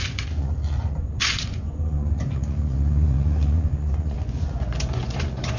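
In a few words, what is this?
cat food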